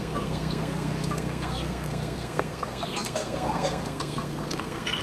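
Chickens clucking now and then, with light clicks of a spoon on a plate and a steady low hum underneath.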